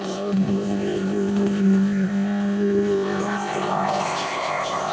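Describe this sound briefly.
Historic racing sports cars driving past at speed on a wet track, one after another. Their engine notes rise and drop as they change gear, over the hiss of tyres throwing up spray.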